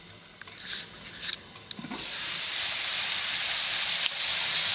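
King oyster mushrooms frying in an open pan as their juice cooks off. A few faint clicks and a knock of the pan lid come about two seconds in; then the sizzle swells into a loud, steady hiss as the pan is uncovered.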